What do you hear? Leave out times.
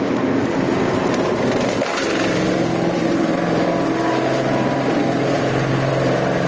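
Large drum wood grinder chewing logs and branches into chips, a loud steady crushing and splintering.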